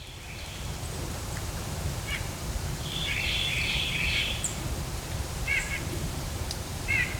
Soundscapes > Nature
Morning Birds in City Park
A recording of the morning birds in a city park in Nashville TN. Equipment: Pair omni Clippy EM272 mics. Zoom F3 field recorder.
field-recording, breeze, bird, ambiance, birds, citypark, nature, forest